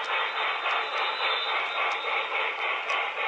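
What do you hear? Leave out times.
Sound decoder of an HO scale Norfolk & Western 2-8-8-2 articulated steam locomotive model playing steam exhaust chuffs through its small speaker.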